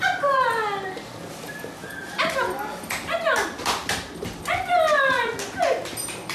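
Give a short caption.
Puppy whining: several long whimpers that fall in pitch, with sharp clicks between them.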